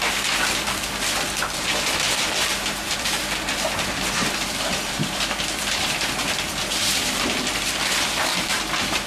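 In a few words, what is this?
newspaper rustling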